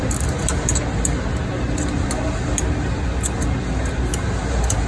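Ratchet wrench clicking in short, uneven bursts as a pusher bolt is run into the rear freeze plug hole of a Cummins block. The clicks sit over a steady low hum, and a sharp click a little under a second in is the loudest sound.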